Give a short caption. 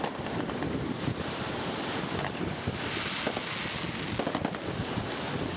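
Wind buffeting the microphone, with scattered sharp pops from distant fireworks.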